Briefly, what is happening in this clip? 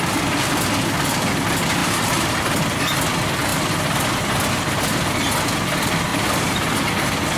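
Tracked rice combine harvester's diesel engine running steadily as the machine crawls across steel loading ramps onto a ferry, with faint clicks and clanks through the engine noise.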